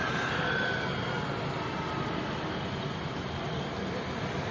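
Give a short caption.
Steady street noise of traffic.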